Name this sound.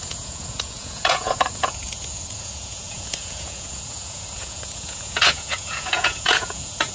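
knife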